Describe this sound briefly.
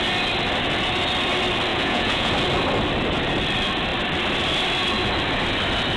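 CSX diesel locomotives of a double-stack container train pass at speed with a low engine drone.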